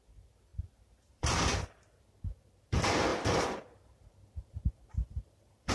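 Three loud wooden knocks from birch firewood being handled, each dying away in about half a second; the second is a quick double knock. Soft low thumps come in between.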